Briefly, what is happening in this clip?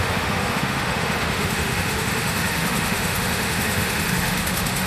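Several tractors' diesel engines running at low speed as the tractors drive past one after another on a dirt road.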